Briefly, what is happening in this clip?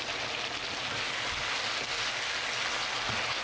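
Soy-sauce braised chicken bubbling and sizzling in a frying pan as its sauce reduces, a steady hiss.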